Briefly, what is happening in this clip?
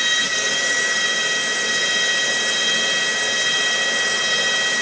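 Cordless xDrill power drill running a tapping cycle, its motor giving a steady whine as it drives a tap into the workpiece.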